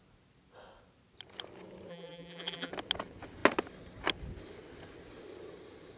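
Kona mountain bike setting off on asphalt: after a quiet start, tyre and wind noise from riding comes in about one and a half seconds in and stays steady, with a run of sharp clicks and knocks from the bike in the middle, the loudest about three and a half seconds in.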